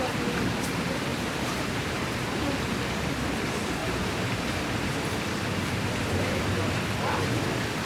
Pl. des Vosges, Paris, France - AMB PARIS EVENING PLACE DES VOSGES FOUNTAINS MS SCHOEPS MATRICED
This is a recording of the famous 'Place des Vosges' located in the 3th district in Paris. Microphones are pointed in the direction of the water fountains. I used Schoeps MS microphones (CMC5 - MK4 - MK8) and a Sound Devices Mixpre6.